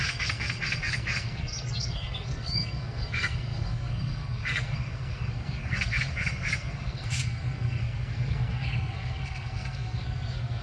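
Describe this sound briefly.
Outdoor birdsong.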